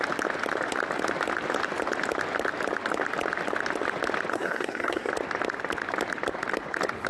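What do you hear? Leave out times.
Audience applauding.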